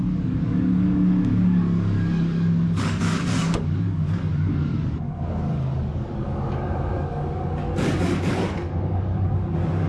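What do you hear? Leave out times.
Oreca LMP2 race car's engine running at a steady idle.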